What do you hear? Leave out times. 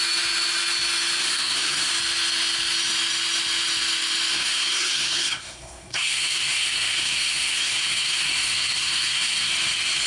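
Electric hand drill with a 3/32-inch bit boring into a small engine's aluminum cylinder head beside a broken-off bolt.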